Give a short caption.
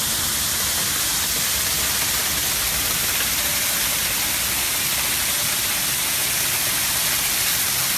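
Steady rush of water from a plaza fountain spilling over its rim into a lower basin, with a low rumble beneath.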